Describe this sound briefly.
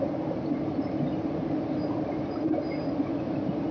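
Steady drone of an airliner's engines and rushing air heard inside the cabin while descending.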